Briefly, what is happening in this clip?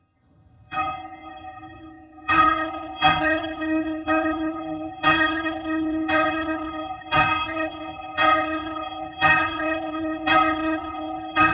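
Swinging church bells start to ring.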